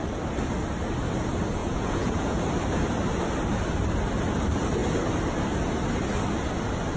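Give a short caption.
Ocean waves.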